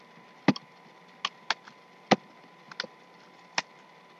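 Light, scattered clicks and ticks of a doll's plastic box packaging being handled, about eight irregular taps.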